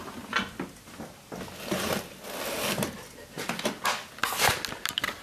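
Handling noise: soft rustling, then a quick cluster of sharp clicks and taps about four and a half to five seconds in.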